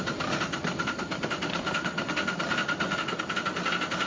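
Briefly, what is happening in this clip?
5-inch gauge Metre Maid 0-6-2 live steam locomotive running on its track under steam, with a fast, steady, rapid beat.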